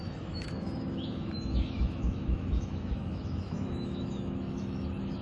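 Small birds chirping and twittering over a steady bed of distant city noise, with a few low thumps about one and a half seconds in.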